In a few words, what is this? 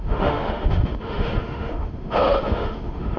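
breathing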